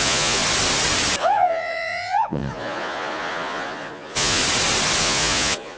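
Loud, even static hiss in two bursts of about a second and a half each, one near the start and one at the end. Between them comes a short pitched squeal of about a second, held steady and then bending sharply at its end.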